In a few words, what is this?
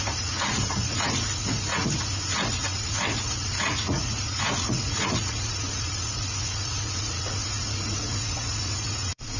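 knife chopping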